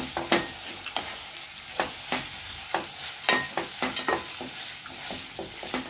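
A spoon stirring and scraping soaked sago pearls (sabudana khichdi) as they fry in a pot. The spoon clacks irregularly against the pan over a light frying sizzle, with a sharper knock right at the start.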